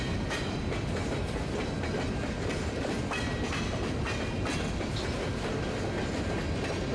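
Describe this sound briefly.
Covered hopper and tank cars of a long freight train rolling past at close range: a steady rumble of steel wheels on rail with clickety-clack over the joints and brief metallic squeals now and then.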